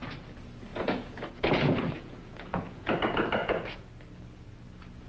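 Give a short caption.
Footsteps and a door being opened and shut.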